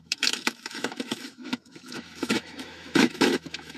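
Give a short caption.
A key being worked into a shipping package to cut it open, with the packaging scraping, crackling and tearing in short irregular bursts.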